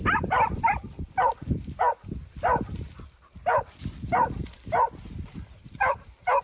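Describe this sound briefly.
Podenco orito español hunting dog barking in quick, repeated yelps while working through thick brush, the rustle of vegetation underneath.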